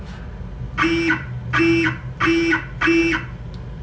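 Z-axis stepper motor of a Genmitsu PROVerXL 4030 CNC router whining through four short jog moves in quick succession, each a steady pitched buzz of under half a second, as the spindle is stepped down toward the Z limit.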